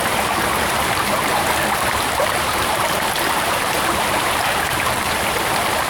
種瓜坑溪, 成功里 Puli Township - Stream sound
Stream
Zoom H2n MS+XY